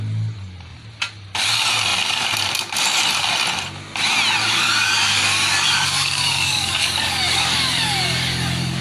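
Hand-held electric drill starting up and boring through the rubber sole of a pole-climbing shoe on its steel frame. The steady motor hum runs under a loud scraping noise of the bit cutting, which begins about one and a half seconds in and breaks off briefly a few times.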